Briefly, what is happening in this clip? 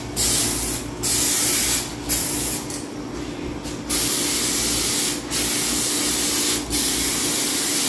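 A 2K aerosol spray can of high-temp engine primer hissing as it coats an engine block.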